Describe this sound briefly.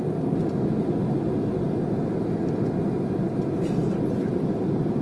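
Steady engine and airflow noise inside an airliner cabin on final approach.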